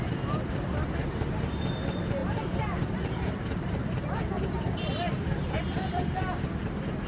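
Terns calling in short, rising and falling notes over a steady low rumble.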